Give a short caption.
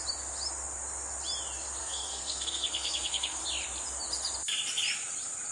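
A small hawk calling in repeated short series of three or four sharp falling notes, among busy quick high chirping, over a steady high insect buzz.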